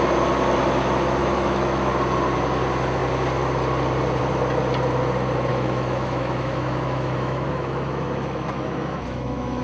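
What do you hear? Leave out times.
Challenger rubber-tracked tractor's diesel engine running steadily under load while it pulls a disc cultivator through soil.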